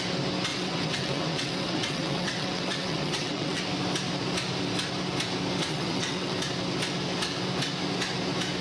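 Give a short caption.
Perkins 4006 inline six-cylinder diesel generator engine running steadily, with a sharp, regular metallic knocking over it; the knock is taken as the sign of wrong injector timing.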